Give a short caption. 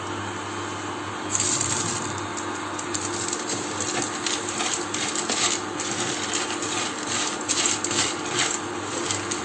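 Dry whole-grain fusilli stirred in a frying pan with a wooden spatula.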